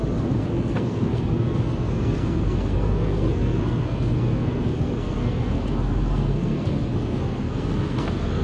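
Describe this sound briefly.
A steady low motor drone over outdoor background noise.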